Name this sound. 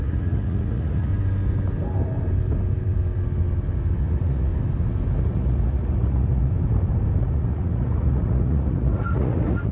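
scooter engine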